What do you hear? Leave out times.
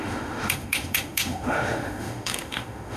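An oval steel fire striker struck down the edge of a quartzite shard, testing it for sparks as flint and steel. The strikes come as several quick runs of four or five sharp scraping clicks.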